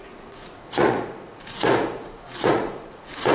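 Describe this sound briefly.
Chinese cleaver chopping carrots on a wooden cutting board.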